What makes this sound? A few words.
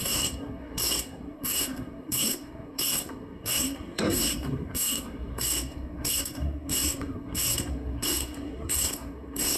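ratchet wrench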